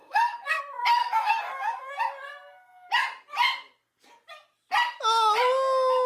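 Small dogs howling and yipping in a quick run of short, wavering calls. About five and a half seconds in, one long, steady howl starts and is held.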